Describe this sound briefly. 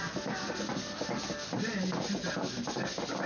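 Micro hexapod robot walking on a plywood board: its cheap Hextronik hobby servos buzz and whir as the six legs move, and its feet tap and scrape on the wood in a dense, unbroken patter of clicks.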